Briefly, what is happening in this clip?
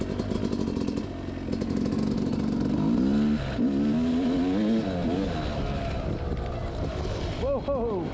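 Yamaha YZ250X two-stroke dirt bike engine being ridden, the revs rising and falling in several pulls.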